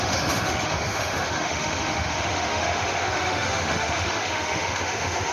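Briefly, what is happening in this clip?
Massey Ferguson 385 tractor's diesel engine running steadily under load, driving a PTO-powered straw chopper that chops wheat straw and blows it through its spout: a loud, even mechanical drone.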